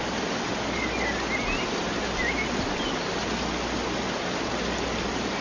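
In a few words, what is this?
background noise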